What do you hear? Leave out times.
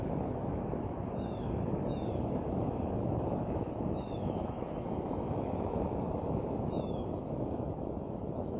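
Wind buffeting an outdoor webcam microphone, a steady rushing that swells and eases.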